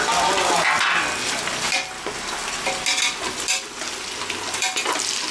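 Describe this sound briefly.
Sliced onions sizzling in hot oil in an aluminium pressure cooker, stirred with a metal spatula that clicks and scrapes against the pot many times.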